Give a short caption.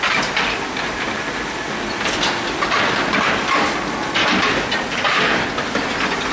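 Fly line and rod in a cast.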